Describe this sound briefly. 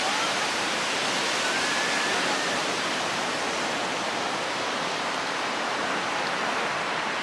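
Ocean surf breaking and washing up a sandy beach: a steady rushing wash of waves that eases slowly in level.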